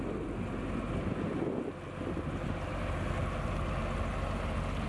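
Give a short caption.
Komatsu GD625A motor grader's diesel engine running as the grader drives over wet gravel.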